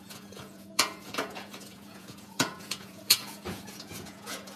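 About seven sharp metallic clicks and taps, spread unevenly, as a metal tool works at the rusty clips holding a wire fan grille to its steel drum. A faint steady hum runs underneath.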